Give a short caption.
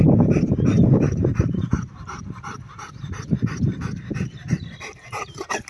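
Rottweiler panting hard and fast, tired out from swimming.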